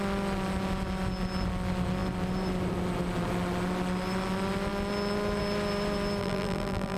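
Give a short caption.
DJI Phantom quadcopter's electric motors and propellers heard close up from its onboard camera: a loud, steady buzzing hum whose pitch drifts up and down a little as the drone holds and shifts position.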